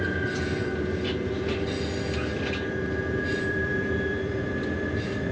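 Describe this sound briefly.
Electric Rhaetian Railway train heard from inside the carriage, running with a steady low rumble. A motor whine slowly rises in pitch as the train picks up speed. Scattered clicks and rattles come through over it.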